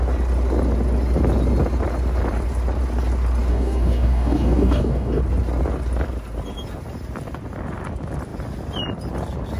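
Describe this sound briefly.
Engine-driven net winch on a small bottom-trawl boat hauling in the net.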